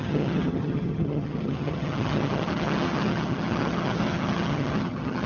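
Small boat's motor running steadily under way, a low even hum, with heavy wind noise on the microphone.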